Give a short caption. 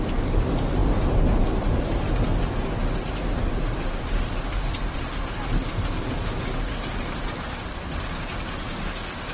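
Thunderstorm: heavy rain falling steadily.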